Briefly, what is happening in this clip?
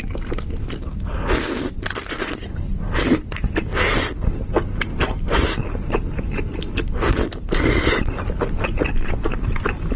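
Close-miked wet chewing and mouth smacks of a person eating noodles in a thick dark sauce, with chopsticks now and then scraping and clicking against the bowl.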